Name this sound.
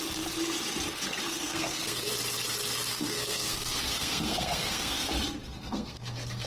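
toothbrushing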